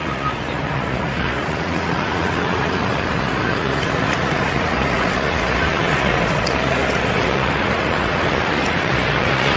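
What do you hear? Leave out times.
Steady road-vehicle traffic noise, with a continuous low engine hum.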